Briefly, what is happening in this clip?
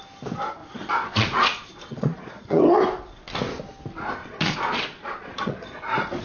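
Dogs barking at a television.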